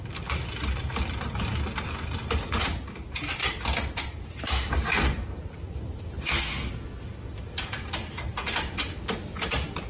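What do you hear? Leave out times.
Irregular metal clicks, taps and knocks of a hand tool working on the steel clamp of an ARK750XO jockey wheel on a trailer drawbar.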